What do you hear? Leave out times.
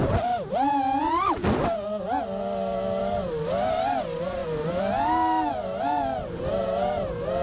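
Brushless motors and propellers of a Diatone Roma F5 5-inch FPV quadcopter whining in flight, the pitch swooping up and down constantly with the throttle.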